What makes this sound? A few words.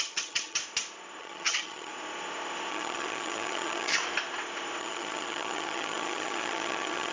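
hydraulic press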